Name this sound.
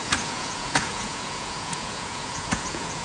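clicks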